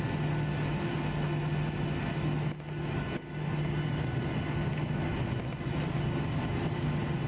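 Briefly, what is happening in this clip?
Cabin noise of a Boeing 737-700 taxiing: the steady hum and whine of its CFM56-7B engines at low thrust, unchanging in pitch.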